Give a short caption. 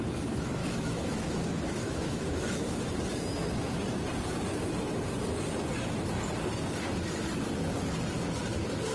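Loaded flatcars of a freight train rolling past, with a steady rumble of wheels on rail and some clickety-clack.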